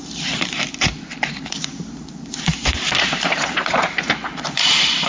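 Thin printed protective film being peeled off a new Oppo A16 smartphone's screen: a run of crackles and sharp clicks with hissy rasps of plastic coming away, the longest rasp just before the end.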